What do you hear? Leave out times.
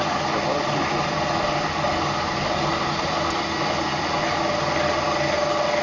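A machine running steadily.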